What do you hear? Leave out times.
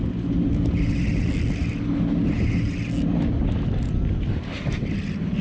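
A low, steady engine drone, with wind rumbling on the microphone.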